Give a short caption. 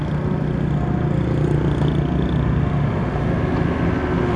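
Diesel engines of a Volvo EW55 wheeled mini excavator and nearby dump trucks running steadily while the excavator digs and loads.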